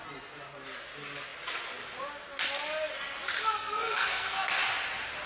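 Ice hockey rink sound during live play: faint voices echo through the arena, and about four sharp cracks of sticks striking the puck or the puck hitting the boards ring out in the second half.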